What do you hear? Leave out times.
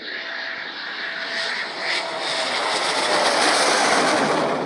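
Eurofighter Typhoon twin jet engines on landing approach with gear down, growing steadily louder as the jet closes in and passes, with a whine that drops in pitch near the loudest point.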